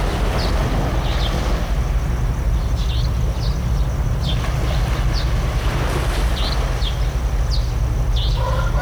In the morning next to the fishing port, Chicken crowing, Bird cry, Sound of the waves, Traffic sound
Zoom H2n MS+XY